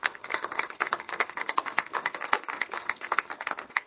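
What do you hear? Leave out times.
A small crowd applauding.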